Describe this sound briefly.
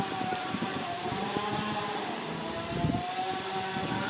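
Small petrol power saw running continuously under varying load.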